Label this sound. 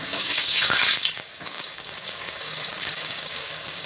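deep frying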